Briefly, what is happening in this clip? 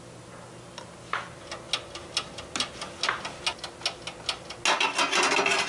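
Close-miked handling of miniature cookware and a small toy-sized oven.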